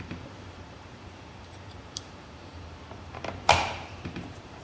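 Handling noises as the plastic starter housing is fitted back onto a Craftsman chainsaw and screwed down: scattered small clicks, one thin high click about two seconds in, and a loud sharp clack about three and a half seconds in.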